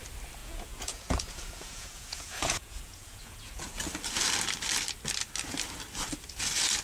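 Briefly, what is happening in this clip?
Cardboard box flaps knocked and handled.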